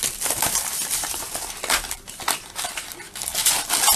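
Plastic wrapping on a trading-card pack crinkling as hands handle and pull at it, in irregular crackles with one sharper crack about two seconds in.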